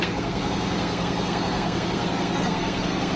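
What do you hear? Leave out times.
Band sawmill running steadily, a constant machine hum with a low drone.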